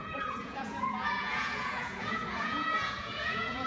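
Several children's voices chattering and calling out over one another, steady throughout.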